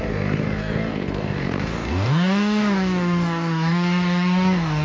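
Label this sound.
chainsaw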